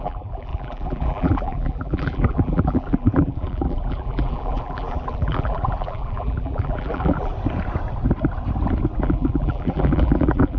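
Water splashing and sloshing around a small boat on the river, with wind rumbling on the microphone. The splashes come in short, irregular bursts over a steady low rumble.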